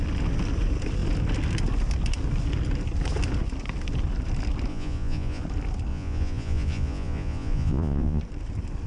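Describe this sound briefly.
Mountain bike descending a rough trail: steady wind rushing over the microphone with the bike's rolling and rattling noise, broken by a few sharp knocks as it hits bumps and drops.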